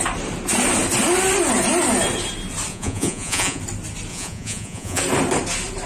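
Pneumatic impact wrench running for about a second and a half on the clamp-band bolt of a truck spring brake chamber, a loud hissing whirr that wavers in pitch. It is followed by a few sharp metal knocks and clinks as the parts are handled.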